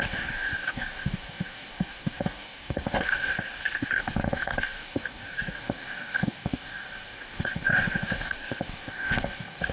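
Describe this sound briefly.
Muffled, irregular thuds, scuffs and rubbing of a body-mounted GoPro in its housing as a climber scrambles over rock.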